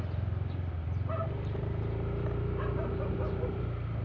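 Motorcycle engine running steadily, with a dog barking a few times partway through.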